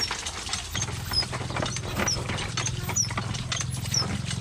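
A small engine running steadily with a low hum, coming in about a second in, with scattered clicks and short high chirps repeating about twice a second.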